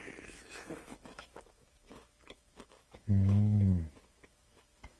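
A bite into a piece of glazed fried chicken, a soft crunch of the coating, then chewing with small wet clicks. About three seconds in, a short, loud, low hum of a voice, falling in pitch at its end.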